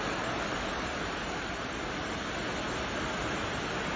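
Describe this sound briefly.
Loud, steady roar of a violent rainstorm: torrential rain driven by extremely strong wind.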